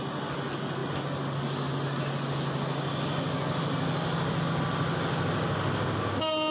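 Passenger train moving slowly, a steady low engine drone over a broad rumble, with a short horn blast near the end.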